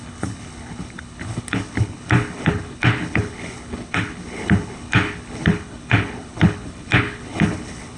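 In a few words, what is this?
transmission gear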